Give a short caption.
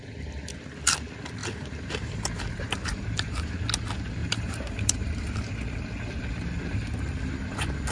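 Close-up chewing and crunching of deep-fried crispy chicken and banana chips: irregular sharp crunches over a steady low rumble.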